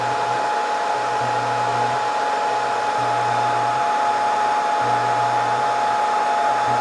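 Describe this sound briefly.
Scotle IR360 rework station's hot-air blowers running steadily while the board preheats in a reflow profile: an even rushing-air noise with a steady high whine.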